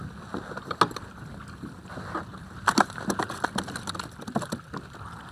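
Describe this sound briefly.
A fish being reeled in on a baitcasting reel from a kayak.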